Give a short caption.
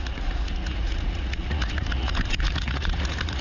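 Leisure racing kart running at speed in the rain: a steady engine and wind rumble, overlaid with dense crackling from rain and spray.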